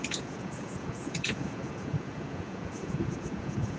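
Computer mouse clicking: a pair of short, sharp clicks just after the start and another pair about a second in, over near-silent room tone.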